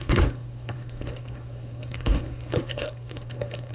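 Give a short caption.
Plastic clamshell VHS cases and cassettes being handled.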